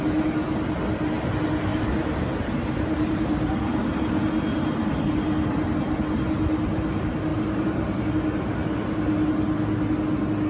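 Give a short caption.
Jet engines of a Boeing 777-300ER (GE90 turbofans) running steadily with a constant whine.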